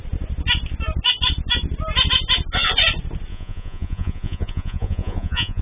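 Aviary cage birds calling: a quick run of chirping calls from about one to three seconds in, and one more call near the end. A steady low buzz runs underneath throughout.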